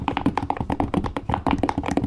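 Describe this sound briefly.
Fast typing on a small mechanical keyboard fitted with knurled, knob-shaped metal keycaps.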